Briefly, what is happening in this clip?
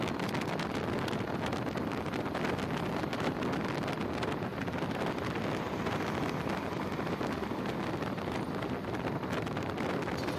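Steady wind rushing over the microphone on a moving motorcycle, mixed with the bike's engine and road noise.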